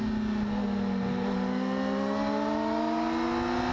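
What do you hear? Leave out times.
Sport motorcycle's engine heard from on board at track speed under heavy wind rush.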